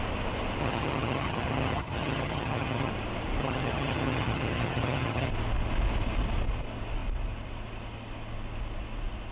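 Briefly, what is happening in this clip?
Freight cars of a Norfolk Southern train rolling past.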